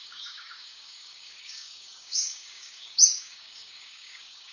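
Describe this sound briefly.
Forest ambience.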